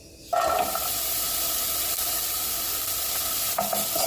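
Chopped onion hitting hot cooking oil in a pan and starting to sauté: a faint, steady sizzle that begins about half a second in.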